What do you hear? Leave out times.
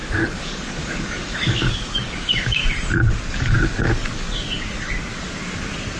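Birds chirping and calling in short bursts throughout, over a low, uneven rumble.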